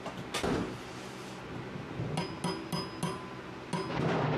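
Hammer tapping on the crankshaft key of a Predator 212 engine to drive it out of its keyway: one sharp metallic tap about half a second in, then a run of five taps, roughly three a second, from about two and a half seconds in. Near the end a loud clap and rumble of thunder breaks in and is the loudest sound.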